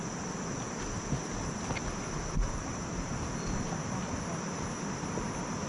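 Forest insects calling in a steady, high-pitched chorus. A single low thump sounds about two and a half seconds in.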